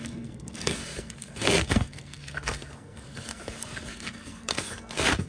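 Freshly sharpened knife blade slicing through paper as a sharpness test: crinkling, tearing cuts, loudest about one and a half seconds in and again near the end.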